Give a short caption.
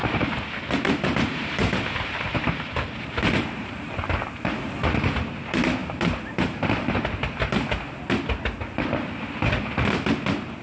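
Fireworks display.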